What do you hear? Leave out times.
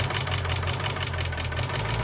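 Caterpillar 3208 V8 marine diesel running just after start-up, freshly rebuilt and with air bled from its fuel lines.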